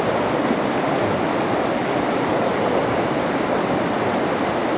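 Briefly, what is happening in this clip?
River water flowing past, a steady, even rush of noise.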